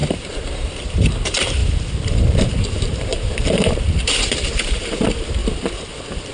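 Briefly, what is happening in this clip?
Dirt bike engine running at low revs, heard muffled through a helmet camera's case as a low, uneven rumble, with several sharp knocks of the bike against rocks.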